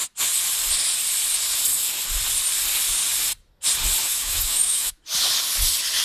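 Compressed-air blow gun blasting through a Briggs & Stratton lawnmower carburettor to clear it after a carb-cleaner soak: a loud, steady hiss that stops briefly a few times as the trigger is let off.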